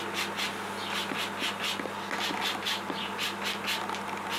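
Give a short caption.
Lemon peel being zested on a fine rasp grater: quick repeated scraping strokes.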